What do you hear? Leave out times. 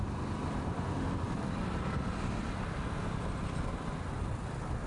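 Motorcycle ride through city traffic, heard from the bike: the engine and road noise run steadily under a heavy low rumble.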